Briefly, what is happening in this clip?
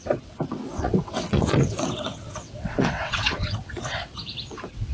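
Irregular knocks and clicks of gear handled in a kayak.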